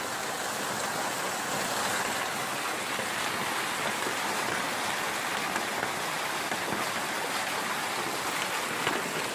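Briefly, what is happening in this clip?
Heavy hail mixed with rain pelting the ground: a dense, steady hiss, with scattered sharp ticks of individual hailstones striking.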